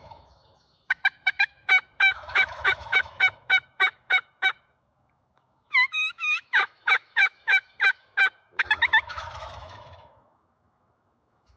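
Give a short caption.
Jakes (young wild turkey gobblers) gobbling at close range.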